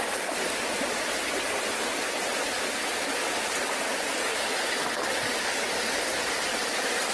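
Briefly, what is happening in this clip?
Water flowing steadily, with a handful of short sharp clicks over it.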